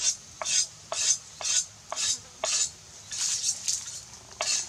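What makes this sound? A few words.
spoon stirring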